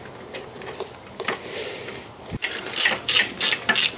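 A 13 mm wrench working the nut on the positive battery cable terminal: light metallic clicks, then a quick run of about five sharp ratchet clicks about three seconds in.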